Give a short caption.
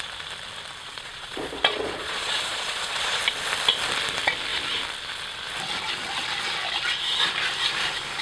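Tofu, shallots and garlic sizzling in hot oil in a wok, with a metal wok spatula scraping and clicking against the pan as they are stir-fried.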